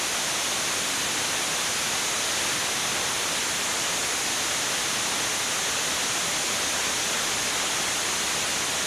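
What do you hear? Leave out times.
Steady rushing wind noise over an externally mounted camera on a jet aircraft's wing in flight: a loud, unbroken hiss, strongest in the high range.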